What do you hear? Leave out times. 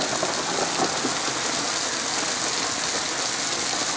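Heavy rain mixed with hail pelting the pavement and parked cars: a steady, dense hiss.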